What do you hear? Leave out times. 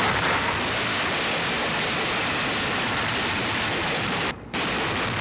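Double-stack container freight train rolling past close by: a loud, steady rush and rumble of steel wheels on rail, with wind on the microphone.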